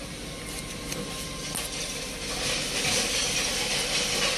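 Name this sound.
machinery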